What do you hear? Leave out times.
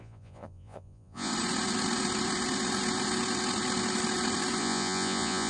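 Ridgid wet/dry shop vacuum running steadily, its hose sucking loose debris out of the inside of an AC condenser unit.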